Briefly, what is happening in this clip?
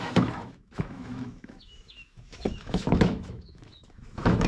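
Irregular knocks and thuds with stretches of rustling, and a few short high chirps in between.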